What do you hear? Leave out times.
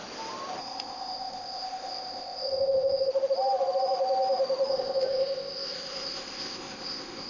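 Rainforest ambience: an insect trills steadily at a high pitch throughout.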